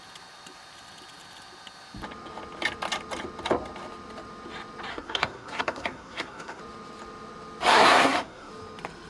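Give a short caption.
Scattered small clicks and light knocks of metal parts and tools being handled as the metal covers of an audio preamp's chassis are fitted.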